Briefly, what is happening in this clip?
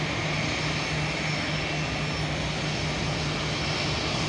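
Jet airliner engines running on an airport apron: a steady, loud rushing with a constant low hum and a faint high whine.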